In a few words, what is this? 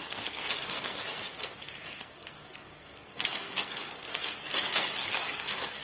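sizzling food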